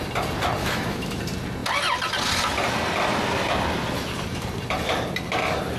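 Freight train of covered hopper cars rolling past, a steady rumble broken by irregular clicks and clunks of the wheels on the rails, with a brief high squeal about two seconds in.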